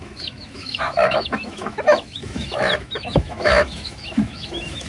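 Broody silkie hens clucking several times, roughly once a second, while their chicks peep thinly and rapidly underneath.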